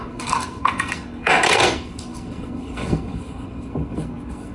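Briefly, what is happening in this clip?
Scattered clicks and knocks of a plastic snap-lock flour canister being unlatched, handled and set against the counter and cookware.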